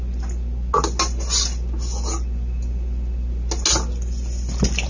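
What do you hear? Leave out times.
Wooden spoon stirring canned peach chunks into wet cake batter in a plastic bowl.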